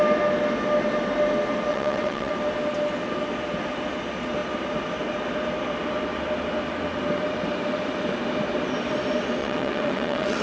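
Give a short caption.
ÖBB railjet passenger train rolling slowly with a steady, high-pitched squeal from its wheels on the rails, over the rumble of the moving train.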